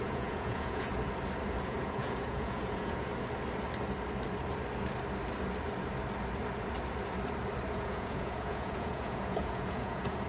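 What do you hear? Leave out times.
Pork and vegetables sizzling and bubbling in a metal pot, with scattered crackles, over a steady hum.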